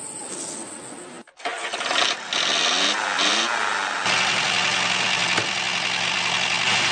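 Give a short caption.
Small motor of a home-built miniature tractor running steadily as it drives pulling a loaded trolley.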